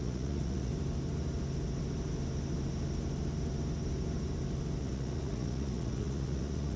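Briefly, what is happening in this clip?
Helicopter in flight: the steady, unchanging noise of its engine and rotor, dominated by a strong low hum.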